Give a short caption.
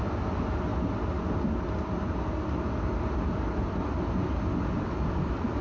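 Berlin U-Bahn HK-series train running steadily, heard from inside at the front of the train: a continuous rumble of wheels on rails with a faint steady whine above it.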